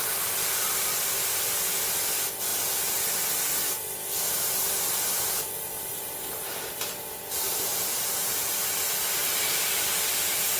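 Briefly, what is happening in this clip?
Gravity-feed airbrush hissing steadily as it sprays paint, the airflow stopping and restarting several times.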